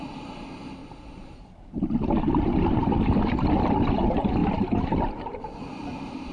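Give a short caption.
Scuba diver breathing through a regulator underwater.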